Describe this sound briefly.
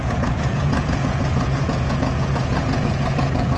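Engines of slowly passing parade vehicles, chiefly vintage farm tractors, making a steady low drone throughout, with onlookers' voices mixed in.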